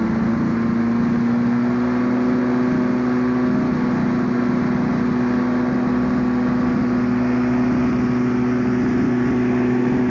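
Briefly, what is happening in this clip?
Quicksilver ultralight aircraft's engine running steadily.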